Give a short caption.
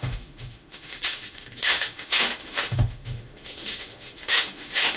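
Trading-card packs being opened and handled: foil wrappers crinkling and tearing, and cards sliding and flicking against each other in quick irregular strokes.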